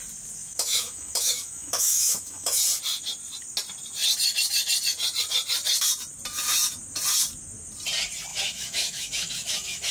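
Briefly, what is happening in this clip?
Hands stuffing cooked chicken pieces into hollowed pointed gourds (potol).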